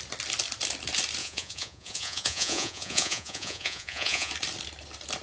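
Foil trading-card pack wrappers crinkling irregularly as they are handled in the hands.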